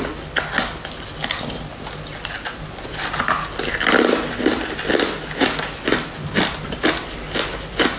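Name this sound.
eating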